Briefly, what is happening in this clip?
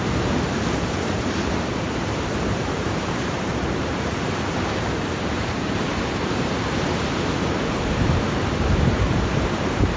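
Atlantic surf breaking and washing up a sandy beach: a steady rush of waves.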